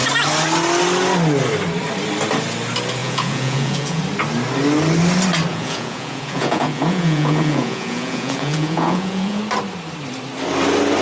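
An engine revving up and down over and over, its pitch rising and falling every second or two, with a few sharp metallic clanks over it.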